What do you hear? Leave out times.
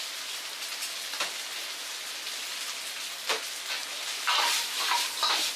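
Food frying and sizzling in hot oil with a steady hiss, broken by sharp knocks of cooking utensils against the pan.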